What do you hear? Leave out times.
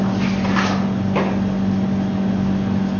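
A machine's steady, unchanging hum, with a few light knocks and clicks here and there.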